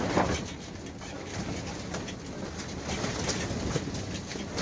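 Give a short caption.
Strong wind gusting against a pop-up camper's canvas walls, heard from inside, surging and easing, with sharp slaps and knocks as the camper is buffeted.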